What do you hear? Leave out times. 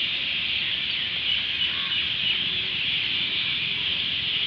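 Steady high-pitched insect chorus.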